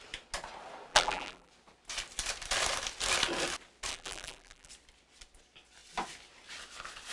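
Paper surgical drapes crinkling and rustling as gloved hands handle them, in irregular bursts, the longest in the middle.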